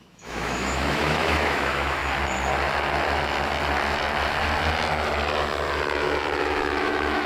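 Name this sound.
drone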